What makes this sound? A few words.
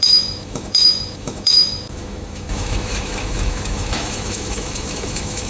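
paintbrush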